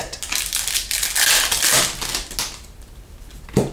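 A trading-card pack wrapper being torn open and crinkled by hand, with the sharpest rustles about a second and a half and two seconds in.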